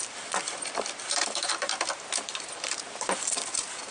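Metal bar clamps and spring clamps being loosened and pulled off an epoxied chair stretcher repair: scattered clicks and rattles. There is some rustling as the wax-paper-wrapped oak splints come away.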